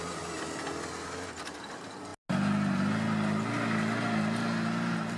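LuAZ off-road vehicle's engine, a swapped-in 1.3-litre Daewoo Sens unit, running as the car drives over grass, first heard from inside the open cab. After a brief dropout about two and a half seconds in, the engine is louder and its pitch rises and falls with the throttle.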